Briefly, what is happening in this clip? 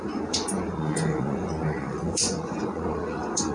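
Mustard seeds and chana dal crackling in hot oil in a steel kadai, with scattered sharp pops at irregular intervals.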